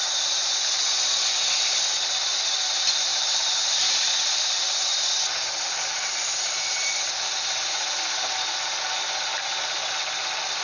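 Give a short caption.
Sawmill band saw ripping a wooden plank lengthwise as it is fed through the blade.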